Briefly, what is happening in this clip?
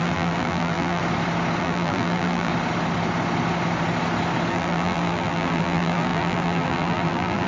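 Fire truck's diesel engine idling steadily, a constant low hum under an even hiss.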